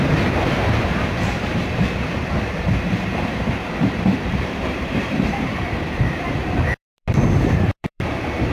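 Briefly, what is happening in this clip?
Suburban electric local train running on the rails, heard from inside a coach at the window: a steady rumble of wheels with irregular clatter as they cross rail joints and points.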